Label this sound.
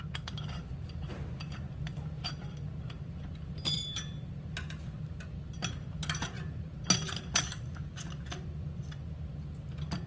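sprocket bolts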